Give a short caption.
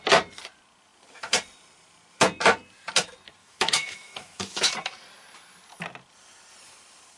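Lift-up laminated wooden cabinet doors on gas struts being opened and shut by hand, making a series of sharp clicks and knocks as the doors meet their frames and catches.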